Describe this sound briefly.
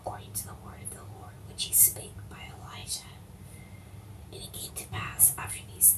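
A person whispering Bible verses aloud: soft breathy phrases with sharp hissing s-sounds and short pauses between them.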